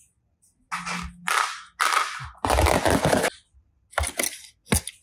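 Plastic toys being handled and set down on a tabletop: a few noisy scraping bursts, then several sharp clicks and taps.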